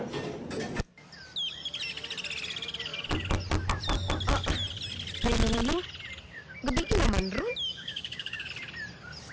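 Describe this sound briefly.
Small birds chirping.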